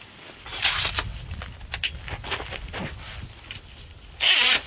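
Clicks and rattles of a folding metal table frame being opened out, with a short rush of noise about a second in and a louder brief scraping rush near the end.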